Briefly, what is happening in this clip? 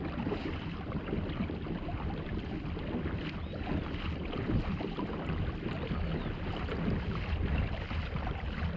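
Kayak out on the water: low wind rumble on the microphone mixed with water noise.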